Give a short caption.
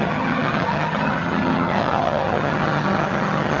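A pack of small front-wheel-drive skid plate race cars running laps together, several engines holding steady revs at once.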